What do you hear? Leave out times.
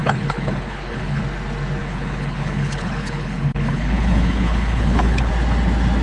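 Kubota KX121-3 mini excavator's four-cylinder diesel engine running steadily while working.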